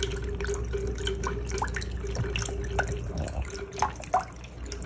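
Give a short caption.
Thin stream of water running from a sink faucet with irregular drips and splashes, as a domestic cat laps at the stream, giving a spray of small wet clicks.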